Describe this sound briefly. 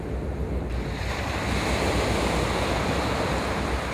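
Wind rumbling on the microphone over waves washing on the shore.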